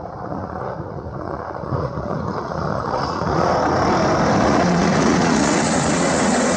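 A pack of flathead-engine racing karts running on a dirt oval, their small single-cylinder engines at full throttle. The sound grows louder about three seconds in as the pack comes down the straight toward the listener.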